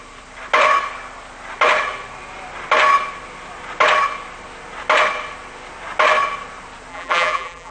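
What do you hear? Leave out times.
Crane-mounted pile driver hammering a foundation pile.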